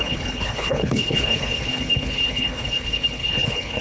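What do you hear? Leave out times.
A faint, steady high-pitched whine.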